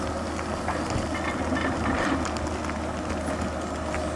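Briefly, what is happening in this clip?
Tata Hitachi 220 excavator's diesel engine running steadily under load as it digs.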